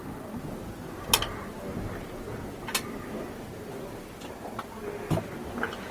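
A handful of sharp clicks and taps at irregular intervals, the loudest about a second in and several closer together near the end, over faint room noise.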